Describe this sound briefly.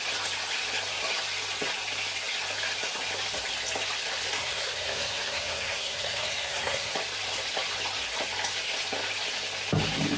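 Food sizzling steadily in a hot cooking pot.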